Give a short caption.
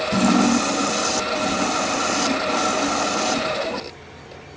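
Microlux 7x16 mini lathe running, taking rough turning passes on an aluminium part.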